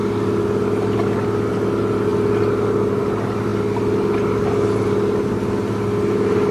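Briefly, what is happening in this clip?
A ship's engine running steadily, an even low hum at a constant pitch with no change in speed.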